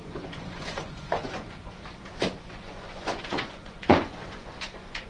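Scattered knocks and clicks of papers and objects being handled and set down on a table, at irregular intervals; the loudest knock comes about three and a half seconds in.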